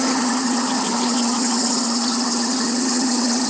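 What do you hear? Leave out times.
A steady, unchanging low hum under a constant high hiss, with one or two faint clicks.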